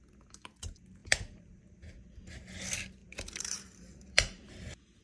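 Kitchen handling sounds: utensils scraping and rubbing in two short stretches, with a few sharp taps, the loudest two about a second in and near the end, then stopping.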